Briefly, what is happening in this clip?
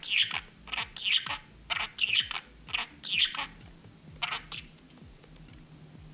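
Budgerigar chattering close by.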